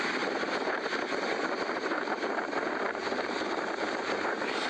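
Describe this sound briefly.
Steady rush of wind and road noise while riding a motorcycle, with wind buffeting the phone's microphone and the bike's running noise underneath.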